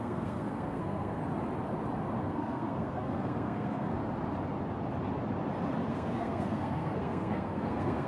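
Steady road-traffic noise from a busy city square, with people's voices mixed in.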